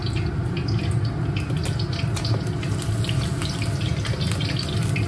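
Starch-battered fish and shrimp pieces frying in hot oil in a wok: a steady sizzle with scattered crackles and pops, over a steady low hum.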